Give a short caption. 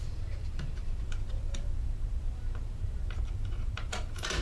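Scattered light clicks and taps as hands fit the SSD and its retaining bracket into an open MacBook Pro's drive bay.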